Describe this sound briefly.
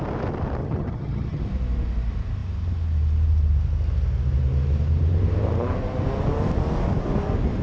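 Wind buffeting a car-mounted microphone while driving.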